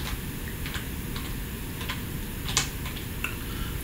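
A few faint, scattered computer keyboard keystrokes, the loudest about three quarters of the way through, over a quiet room background.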